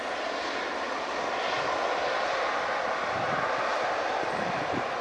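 Airbus A380-841's four Rolls-Royce Trent 900 turbofans running at taxi power on the runway, a steady, continuous rush of jet noise.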